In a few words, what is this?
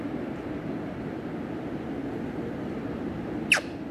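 parrot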